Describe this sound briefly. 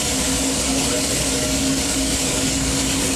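Steam hissing and rushing out at the side of Wee Georgie Wood, a small John Fowler & Co. steam locomotive, with a steady low hum beneath.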